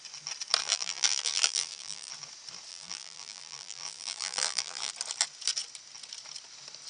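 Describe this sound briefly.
Underwater sound heard through a camera's waterproof housing on the seabed: a constant crackle of fine clicks over a steady high hiss.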